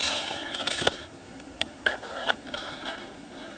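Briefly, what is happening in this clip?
Bursts of loud rustling and scraping from brush and leaf litter as a player pushes quickly through undergrowth, in two spells with a quieter gap between. A few sharp clicks are mixed in.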